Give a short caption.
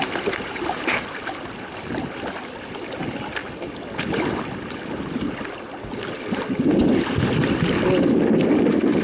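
Pond water sloshing and lapping in the shallows where a dog is wading, with wind on the microphone.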